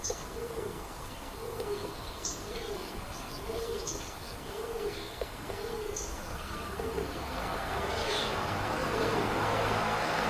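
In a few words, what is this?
kingfisher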